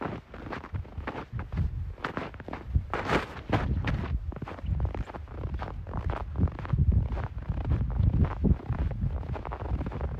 Soundscapes > Nature
snow walking
some footsteps sounds of me in the snow. recorded off my iPhone
cold, crunch, feet, foley, foot, footstep, footsteps, freeze, frost, ice, snow, snowy, step, steps, walk, walking, winter